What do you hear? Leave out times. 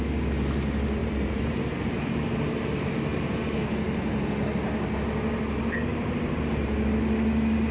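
Diesel engine of a CAT 320 hydraulic excavator running steadily at working revs while it digs.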